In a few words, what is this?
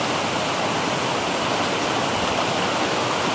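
rain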